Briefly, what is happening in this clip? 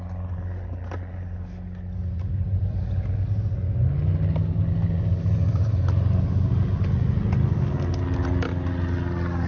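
Low-flying propeller airplane passing overhead.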